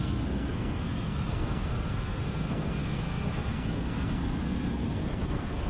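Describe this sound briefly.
Riding a Honda CBR250R single-cylinder motorcycle in slow, dense traffic: a steady rush of wind and engine rumble.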